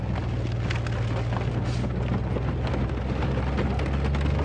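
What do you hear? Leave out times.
A tank's engine runs with a deep, steady drone while its tracks crush a small panel van, giving a continuous crackle of crunching, cracking metal and body panels.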